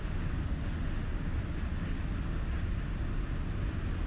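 New York City subway train running across a steel truss bridge: a steady, loud, low rumble of wheels on rail and the moving car.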